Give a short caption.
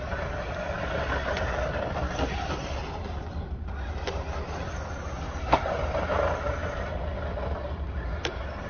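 Croboll RC monster truck's electric motor and gears whining as it drives on asphalt, swelling and easing off with the throttle and dropping out briefly several times. A few sharp clicks or knocks come through.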